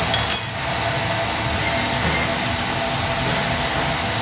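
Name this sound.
workshop hum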